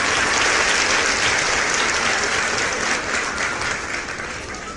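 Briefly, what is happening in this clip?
Crowd applauding.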